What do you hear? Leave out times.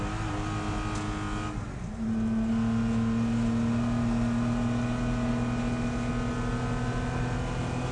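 In-car sound of a Porsche Spec Boxster's flat-six racing engine at high revs. It drops in pitch under braking.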